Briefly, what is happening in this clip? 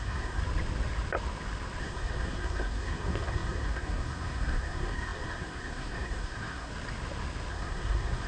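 Shallow river current heard underwater over a pebble bed.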